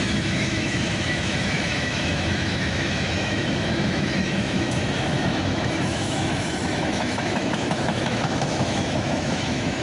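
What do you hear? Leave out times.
Norfolk Southern manifest freight train's cars rolling past on the rails, a loud, steady noise throughout.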